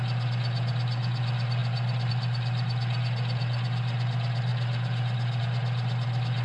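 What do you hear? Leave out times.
Smithy CB-1220XL combination lathe-mill switched on.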